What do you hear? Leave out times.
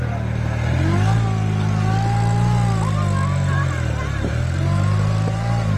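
Rock crawler buggy's engine revving in repeated bursts, pitch rising and falling with the throttle as it climbs a sandstone ledge.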